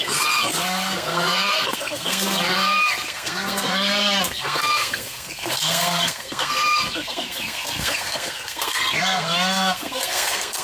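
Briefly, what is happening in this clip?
A flock of chickens clucking around feed.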